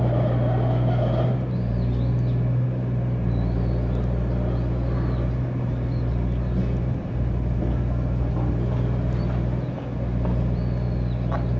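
Backhoe's diesel engine running with a steady low drone that dips briefly a few times, with faint high chirps over it.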